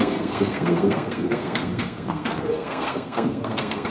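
Chalk writing on a blackboard: a quick run of short taps and scratching strokes.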